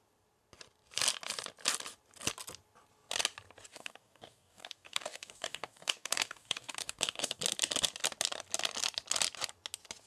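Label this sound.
foil packet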